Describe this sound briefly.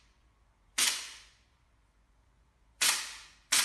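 HPA-tapped Aimtop SVD gas blowback airsoft rifle firing ten semi-automatic shots, each a sharp crack with a short fading tail.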